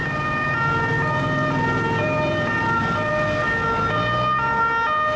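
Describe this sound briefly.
Emergency vehicle sirens in succession. It opens with a fast warbling yelp.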